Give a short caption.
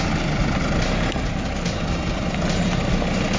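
Jeep Wrangler Rubicon's engine running low and steady as it crawls away at walking pace over a rocky dirt trail, with a few small crunches of the tyres on stones.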